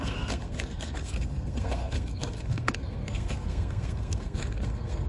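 Hands fitting small screws into a motorcycle's plastic instrument-cluster housing: soft scattered clicks and rustles of handling, with one sharper click about two and a half seconds in.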